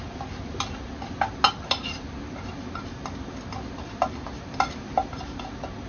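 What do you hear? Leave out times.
A spatula scraping and tapping against an aluminium square mess tin while curry powder is dry-roasted in it: scattered light clicks, some in quick clusters, over a steady low hum.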